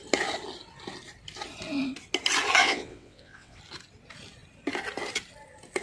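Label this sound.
pot stirring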